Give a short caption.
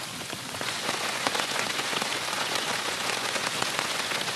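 Heavy rain.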